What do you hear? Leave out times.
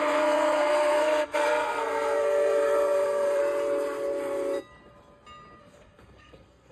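Steam whistle of Strasburg Rail Road No. 89, a 2-6-0 steam locomotive, blowing several tones at once in long blasts with one short one between them, the long-long-short-long grade-crossing signal.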